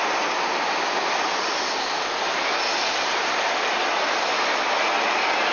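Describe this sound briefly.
Class 47 diesel-electric locomotive and its Cargowaggon freight vans running through the station at speed: a steady rushing rumble of wagons rolling past on the rails.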